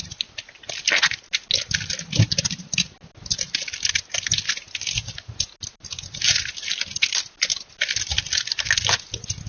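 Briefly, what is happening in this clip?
Soft, water-soaked bars of soap being squeezed and crumbled by hand.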